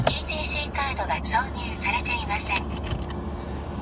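Steady low rumble of a car heard from inside the cabin, with a couple of sharp clicks near the start and quiet talk over it.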